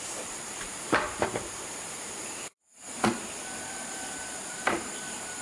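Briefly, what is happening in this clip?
A steady high insect drone, like cicadas or crickets.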